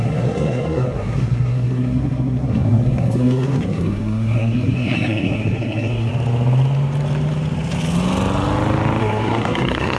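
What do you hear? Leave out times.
Big American V8 and V10 engines from a convoy of Dodge performance cars rumble at low revs as the cars roll past.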